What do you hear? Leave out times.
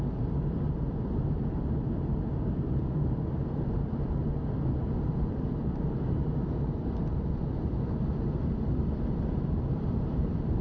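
Cabin noise of a Chrysler 300C SRT8 cruising at high speed: a steady, unchanging blend of Hemi V8 engine, tyre and wind noise, with no revving.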